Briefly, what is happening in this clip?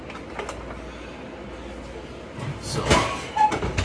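Kitchen handling clatter as a disposable aluminium foil pan of oven-baked ribs is brought over and set down on the electric stovetop. A few light clicks come first.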